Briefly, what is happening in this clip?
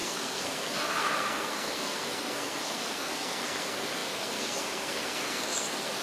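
Woodland ambience.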